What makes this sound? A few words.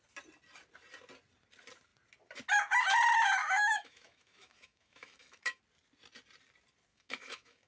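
rooster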